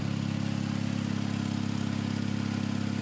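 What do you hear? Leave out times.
Yamaha motorcycle engine idling steadily.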